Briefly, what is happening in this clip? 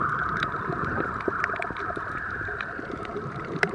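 Underwater ambience picked up by a camera held below the surface over a coral reef: a steady muffled wash of noise with many small sharp clicks scattered through it.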